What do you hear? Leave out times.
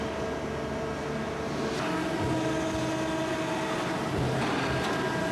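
Metalworking factory floor noise: a continuous machinery rumble with several steady tones that come and go, and a couple of brief swishing sweeps.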